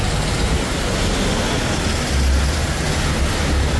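Street traffic noise: a steady low rumble of passing vehicles, swelling briefly about two and a half seconds in.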